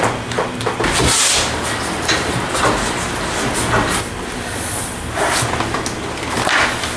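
Handling noises at an etching press as damp printing paper is laid over the plate and the plate is run through the press: a series of soft paper rustles and light knocks, the loudest about a second in and again about six seconds in.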